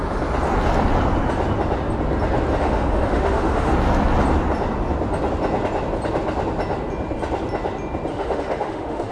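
Train passing by, a dense rumble and rattle of wheels on the rails. It is loudest in the first half and eases a little near the end.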